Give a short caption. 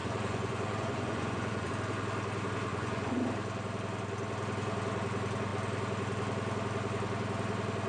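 Small single-cylinder petrol engine of a belt-driven air compressor, running steadily while it fills the tank with air.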